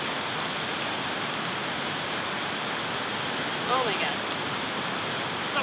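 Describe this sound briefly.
A steady rushing hiss.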